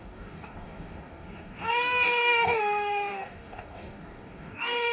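Baby crying in two long, drawn-out wails, the first about two seconds in and the second starting near the end.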